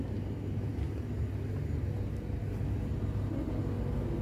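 Steady low rumble with a faint steady hum above it, and no sudden sounds.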